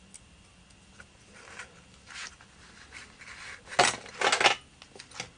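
A hobby scalpel cutting and scraping through a thin sheet of model-making wood on a workbench: a few faint ticks, then several short rasping strokes, the loudest two about four and four and a half seconds in.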